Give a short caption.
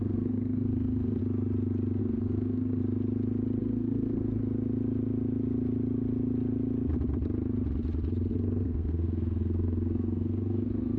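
Off-road vehicle engine running steadily at low speed, heard close up as if from on board.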